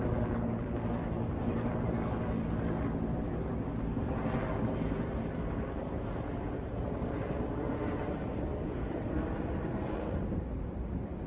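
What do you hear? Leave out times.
Helicopter passing overhead: a steady, continuous rotor and engine drone.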